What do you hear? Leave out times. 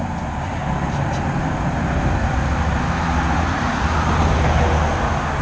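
Steady rumble of traffic crossing the road bridge directly overhead, a continuous low hum of tyres and engines.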